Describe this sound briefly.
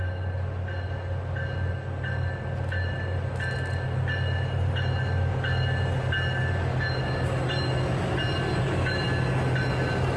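Diesel switcher locomotive approaching and passing with a work train of gondolas and rail-loaded flatcars, its engine rumble building steadily as it nears.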